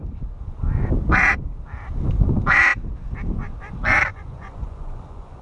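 Duck quacking: a series of short quacks, the four loudest spaced about a second and a half apart with fainter ones between, stopping about four seconds in. Wind rumbles on the microphone underneath.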